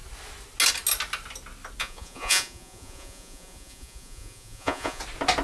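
Paintbrushes clinking and tapping against white enamel palette trays as paint is picked up and mixed: two sharp clinks about a half and two seconds in, lighter taps between them, and a few more near the end.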